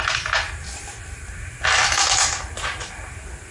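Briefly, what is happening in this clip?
Handling noise from a display stand's flat round base as it is moved and turned by hand: scattered light clicks and knocks.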